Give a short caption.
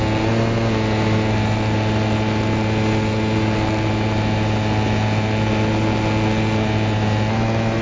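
HobbyZone Champ micro RC plane's electric motor and propeller running in flight, heard from a camera mounted on the plane as a loud, steady hum.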